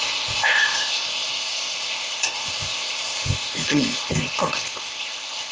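A quiet stretch with a faint steady high whine throughout, a single sharp click about two and a half seconds in, and a few soft, short low mutters from a person in the second half.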